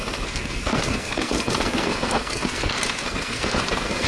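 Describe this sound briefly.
Electric mountain bike clattering down a rocky trail: many sharp knocks and rattles from the wheels and frame striking rocks over a steady low rumble.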